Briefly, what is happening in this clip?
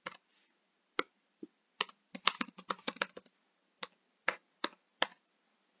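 Computer keyboard keystrokes as a password is typed into two fields: quick, quiet key clicks in irregular runs with short pauses between them.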